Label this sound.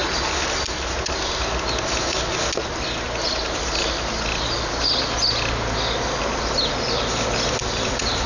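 bird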